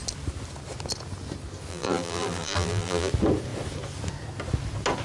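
Scattered faint clicks and light taps of hands handling the newly fitted water-feature pump, its hose and zip tie, with two sharper clicks a little past two seconds in.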